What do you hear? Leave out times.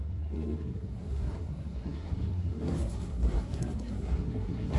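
Low, heavy rumble of a moving road vehicle.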